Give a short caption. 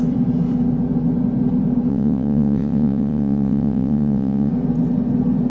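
A steady low hum at a constant level.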